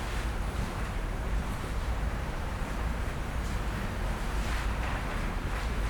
Schillig, Wangerland - wind and sea in a tent
empty tent at the beach, wind and sea sounds heard within
(Sony PCM D50, DPA4060)
Wangerland, Germany, 13 September 2014, 16:50